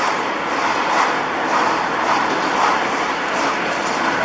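Moving car's steady tyre and engine noise on a multi-lane road.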